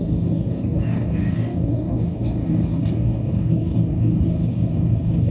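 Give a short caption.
Steady low engine hum with no change in pitch.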